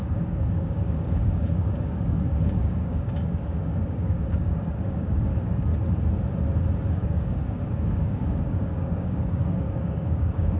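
Car cruising at highway speed, heard from inside the cabin: a steady low rumble of tyres and engine with a faint steady hum above it.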